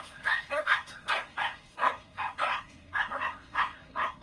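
A dog barking over and over, about three barks a second without a pause.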